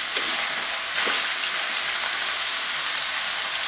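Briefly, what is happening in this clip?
Diced vegetables (zucchini, carrot and bell pepper) sizzling steadily in oil in a frying pan, with a few faint ticks and pops.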